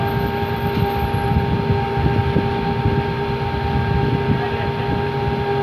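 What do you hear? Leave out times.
Steady mechanical drone with a low rumble and a few constant whining tones, from a motor or fan running without a break.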